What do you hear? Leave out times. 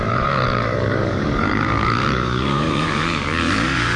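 Off-road race engine being ridden hard, its pitch rising and falling continuously as it revs up and eases off over the trail.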